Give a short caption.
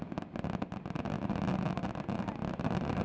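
Fireworks display in a dense barrage: many aerial shells bursting and crackling in quick succession, so close together that the bangs run into one unbroken roll of noise.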